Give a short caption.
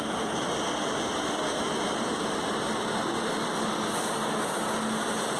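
Metro train pulling into an underground station and running along the platform.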